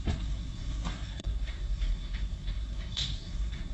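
Light ticks and clicks of a small perfume bottle being handled, with a short spray of perfume about three seconds in.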